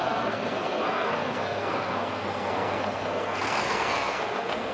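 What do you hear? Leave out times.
Mack plow truck backing up.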